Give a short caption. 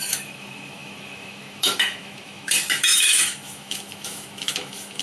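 Metal cookware clanking and scraping: a frying pan knocked against the rim of a large metal pot as roasted flour is tipped in.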